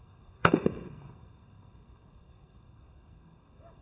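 A single shotgun shot about two-thirds of a second in, its report fading out over about half a second.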